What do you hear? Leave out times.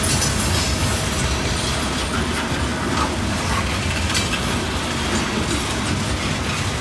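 Loaded coal hopper cars of a long freight train rolling past at low speed: a steady rumble of steel wheels on rail, with occasional clanks and faint wheel squeals.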